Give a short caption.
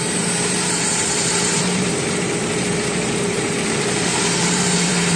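Grizzly G0513X2BF 17-inch bandsaw running steadily, its 1-inch, 2/3 TPI bimetal blade resawing a spalted box elder log: a constant motor hum under the hiss of the coarse blade cutting.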